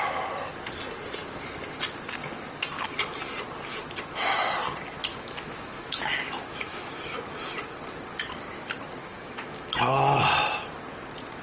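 Close-up eating sounds: wet chewing and smacking of ramen noodles and stew, with scattered clicks of chopsticks against the stainless steel pot. A breathy exhale comes at the start and another around the middle, and a short, loud voiced grunt comes about nine and a half seconds in.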